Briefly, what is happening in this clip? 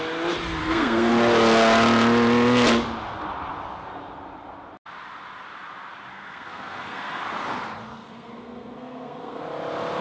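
Cars driving past one after another, three of them accelerating hard with the engine note climbing in pitch as they pass. The last of these is a 2013 BMW E92 M3's V8 through an Eisenmann Race exhaust.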